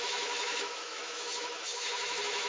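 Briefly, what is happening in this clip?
Large homemade wood lathe spinning a big poplar log while a long boring-bar scraper hollows its inside.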